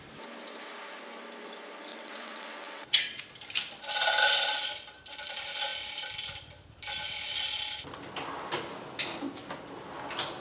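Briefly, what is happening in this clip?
Workshop metal handling on a car chassis: sharp metal clanks and knocks from tools, the rotisserie stand and the hoist chain.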